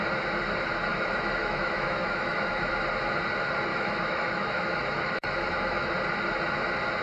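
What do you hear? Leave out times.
A dryer running steadily: an even rush of air mixed with the steady hum and whine of its motor.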